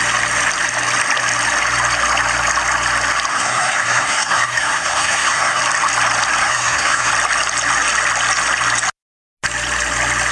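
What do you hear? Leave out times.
Loud, steady rush of a flooded river's brown water pouring over a low concrete weir.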